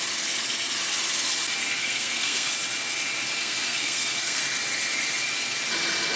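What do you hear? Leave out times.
A drill press spins a wooden pipe blank while sandpaper is held against it, with a dust-extraction vacuum running at the work.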